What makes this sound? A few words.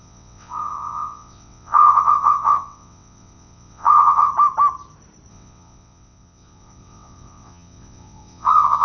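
zebra dove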